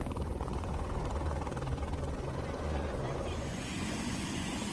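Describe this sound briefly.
Helicopter in flight heard from inside the cabin: a steady, loud low drone from the rotor and engine.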